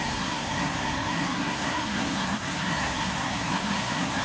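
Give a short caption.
Maxxi Bimo 102 combine harvester's diesel engine running steadily, a constant hum with a thin high whine over it.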